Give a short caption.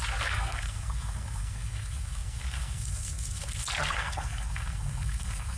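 Marina ambience: a steady low rumble throughout.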